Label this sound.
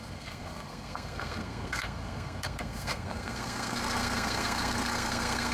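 fuse box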